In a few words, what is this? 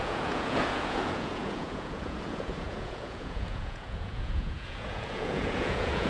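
ocean waves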